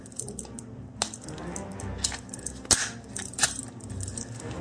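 CZ-82 pistol being handled: a series of sharp metallic clicks and clacks as its slide and controls are worked, the loudest about three seconds in.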